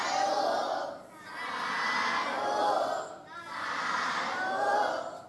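A group of schoolchildren calling out "sathu" together three times, each call drawn out for over a second.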